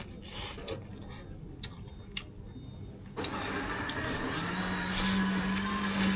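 Scattered clicks and clinks of utensils at a table. About three seconds in, the sound changes abruptly to street noise, and a steady engine hum comes in partway through.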